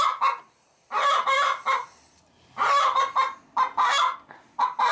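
Hen sitting on her nest squawking in a string of about five short calls with pauses between them: a hen protesting at a hand reaching under her for the egg.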